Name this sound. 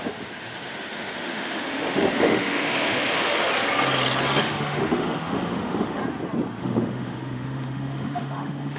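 squeal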